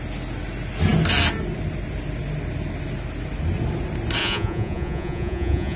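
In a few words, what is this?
engine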